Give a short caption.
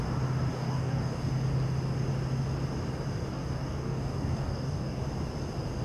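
Distant steady drone of a Cessna 172S Skyhawk SP's propeller and four-cylinder Lycoming engine, slowly fading as the plane flies away. Crickets chirr steadily behind it.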